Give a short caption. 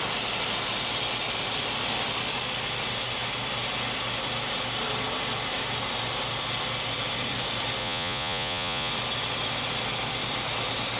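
Timberking B-20 portable bandsaw mill running steadily, its engine driving the band blade while the saw head feeds along a white oak log.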